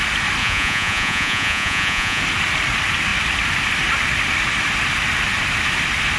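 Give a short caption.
Small stream flowing and bubbling steadily over its bed.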